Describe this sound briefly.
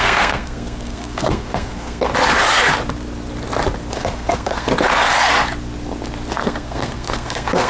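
Large chef's knife sawing through a baked pizza's thick crust on a paper liner and cardboard.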